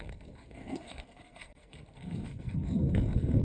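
Low, uneven rumble of wind and road noise in a moving vehicle, gusting on the microphone; it dips about two seconds in and grows louder in the second half.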